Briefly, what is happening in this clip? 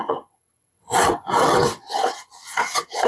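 Wooden round-over hand plane pushed along the edge of a poplar board in a series of scraping strokes.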